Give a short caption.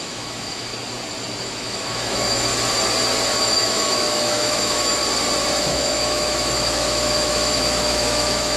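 Steady machinery noise with a constant high whine.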